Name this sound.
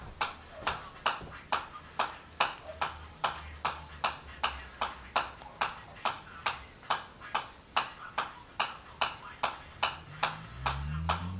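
golf club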